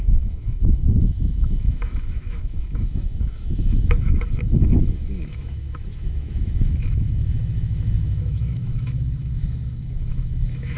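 Wind buffeting an action camera's microphone: an irregular low rumble that settles into a steadier, slightly quieter rumble about halfway through. Just before the end comes a short rustle as fabric brushes the camera.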